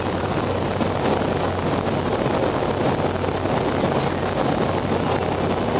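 Steady cabin noise of a BAe Avro RJ85 on approach with flaps extended: the even rush of airflow and the hum of its Honeywell LF507 turbofans, heard inside the cabin from a window seat by the wing, with a steady low drone underneath.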